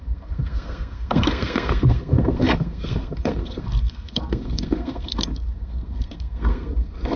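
Electrical tape being pulled off the roll and wrapped around the wires at a harness connector: irregular crackling and ripping with small clicks, starting about a second in.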